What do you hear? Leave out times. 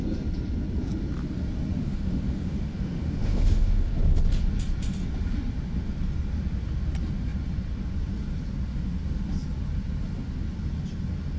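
Chicago 'L' rapid-transit train heard from inside the car: a steady low rumble of the train running on elevated track as it pulls into a station.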